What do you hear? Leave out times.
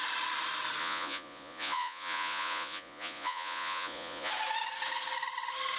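Drill press driving a hole saw into stacked plywood.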